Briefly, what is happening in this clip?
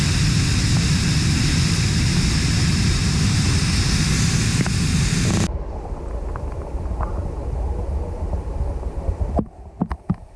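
Steady, loud rush of water flowing over the rocks of a forest stream.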